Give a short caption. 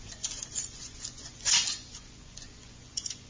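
Light clicks and scrapes of a small screwdriver working the screws of a graphics-card cooler's plastic fan shroud.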